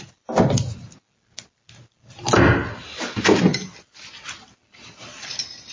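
Three dull thuds, the loudest about two and a half seconds in, followed by faint clicks.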